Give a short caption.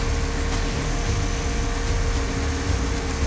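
A 500-size RC UH-60 Black Hawk scale helicopter in flight, heard from a camera on board. The drivetrain gives a steady whine held on one pitch, over a heavy low rumble of rotor wash and wind.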